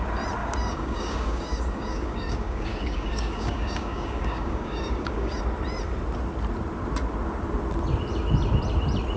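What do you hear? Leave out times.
Birds calling.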